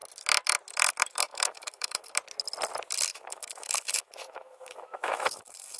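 Screwdriver scraping and picking at the rusty steel of a car's door pillar, a fast, irregular run of sharp clicks and scrapes as the rust is dug out.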